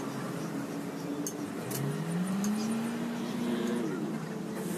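A motor vehicle engine running, its pitch rising about two seconds in as it revs, over a steady background, with a few light metal clinks from nuts and tools being handled.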